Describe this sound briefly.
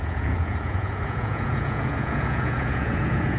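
Diesel engines of several big Scania trucks running together, idling and revved now and then.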